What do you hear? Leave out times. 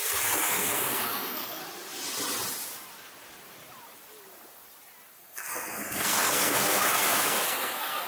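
Small sea waves breaking on a sandy beach.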